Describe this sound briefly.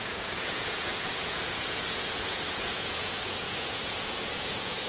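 A small waterfall of two streams pouring over a rock ledge into a pool, making a steady, loud rush of falling water. The tone shifts slightly a few times.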